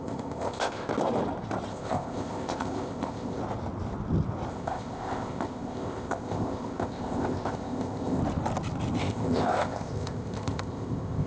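Skateboard on asphalt: a loud double clack of the board striking the ground about a second in, then lighter knocks and clicks of board and wheels every second or so, and a swell of rolling noise near ten seconds.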